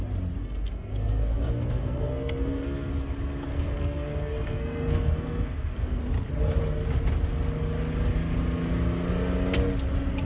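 A manual-transmission pickup truck's engine pulls away slowly and keeps running under load, heard from inside the cabin. Its pitch rises and falls a little, and there are a few sharp knocks and rattles, the loudest about nine and a half seconds in.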